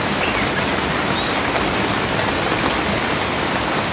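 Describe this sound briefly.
A steady, even rush of water noise, unbroken throughout.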